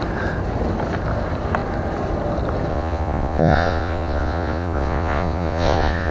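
Steady low outdoor rumble, with a few faint clicks and one short, sharp squeak that slides steeply down in pitch a little past the middle.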